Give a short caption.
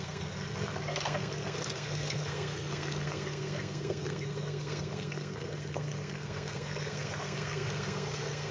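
Steady rush of water and wind past a Melges 24 sailboat under way.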